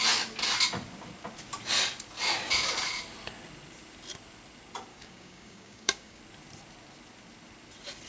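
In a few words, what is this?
phone back cover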